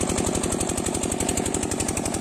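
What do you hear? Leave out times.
Single-cylinder diesel engine of an 8 hp water pump set running with a steady, rapid firing beat while it drives the pump.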